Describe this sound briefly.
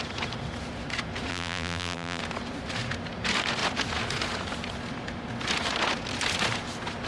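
Gloved hands scooping and working potting soil into plastic planting pots: soft, irregular rustling scrapes.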